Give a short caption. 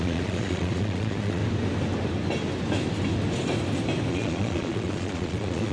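Freight train's boxcars rolling past at steady speed: a continuous rumble of steel wheels on rail, with frequent clickety-clack clicks as the trucks cross rail joints.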